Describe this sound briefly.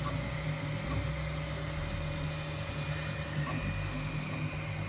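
TwoTrees SK1 CoreXY 3D printer running a print: a steady whir from its fans and stepper motors.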